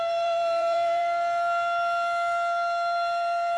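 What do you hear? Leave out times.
Federal Signal rotating outdoor warning siren winding up.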